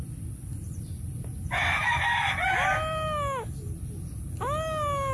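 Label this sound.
kitten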